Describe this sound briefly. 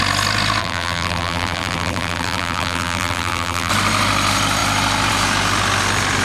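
Zetor tractor diesel engine running steadily as it pulls a loaded trailer over stubble.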